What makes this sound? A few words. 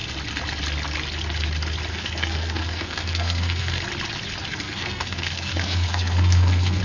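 water feature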